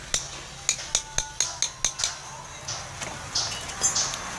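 Mallet striking a chisel to carve the wood of a Premna microphylla bonsai stump: quick sharp knocks, about four a second, stopping a little over two seconds in.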